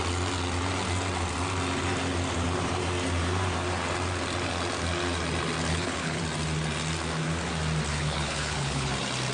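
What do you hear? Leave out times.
Farm tractor engine running hard under load as it pulls a weight-transfer sled in a stock-class tractor pull, with a steady low engine note.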